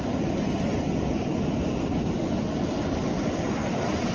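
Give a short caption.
Pacific Ocean surf.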